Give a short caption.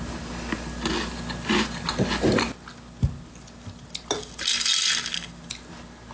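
Close, ASMR-style handling sounds: a cookie broken apart with small crunches and crackles.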